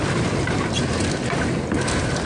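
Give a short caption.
Sea water splashing and dripping around a small fishing boat as a sinking net is hauled aboard, with a few scattered knocks and taps.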